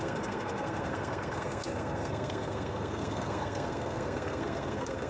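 IMR Rakovica 60 tractor's diesel engine running steadily with a fast, even chugging while pulling a plough through the soil. A faint click about two seconds in.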